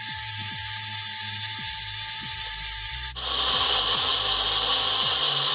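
Mixer grinder motor running at full speed with a small jar, blending milk, oil and vinegar into eggless mayonnaise as the oil emulsifies. The steady whir changes its tone suddenly a little over three seconds in.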